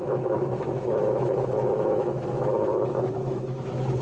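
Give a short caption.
YardBird electric chicken plucker running: a steady motor hum under the rough churning of a chicken tumbling against the rubber plucking fingers on the spinning plate, with water spraying into the tub.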